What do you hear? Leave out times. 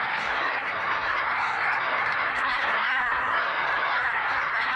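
Audience applauding.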